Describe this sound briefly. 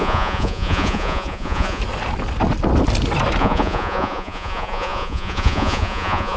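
Mountain bike riding down a dry dirt trail: a constant rush of tyre and wind noise with frequent rattles and knocks over rough ground.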